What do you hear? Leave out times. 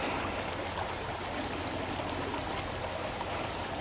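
Mountain river running steadily, an even rush of flowing water.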